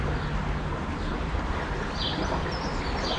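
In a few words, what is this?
outdoor ambience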